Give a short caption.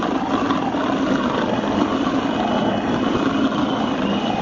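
Electric food processor running steadily, its blade grinding raw chicken breast into a fine mince, with a faint high whine above the motor noise.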